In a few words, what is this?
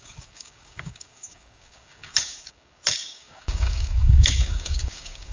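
wood chopping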